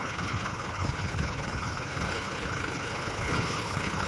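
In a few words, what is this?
truck engine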